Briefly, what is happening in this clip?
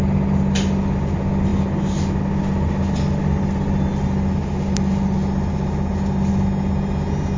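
Cabin sound of a MAZ-103T trolleybus on the move: a steady electrical hum from the traction drive over road and tyre noise.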